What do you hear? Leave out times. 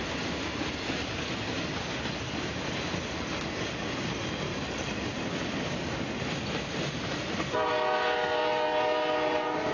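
Norfolk Southern diesel locomotive's air horn sounding long blasts as a freight train passes, with the rolling noise of the cars and brief high wheel squeals in between.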